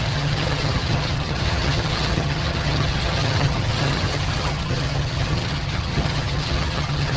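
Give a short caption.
Heavy rain pelting a car steadily, over a constant low rumble of the car's engine and road noise.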